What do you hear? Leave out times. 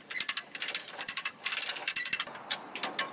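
Chain come-along's ratchet and pawl clicking in rapid runs as its lever is pumped back and forth under load.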